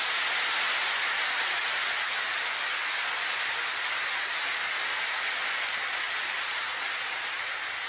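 Large audience in a hall applauding: dense, even clapping that starts suddenly and holds steady, then dies away near the end.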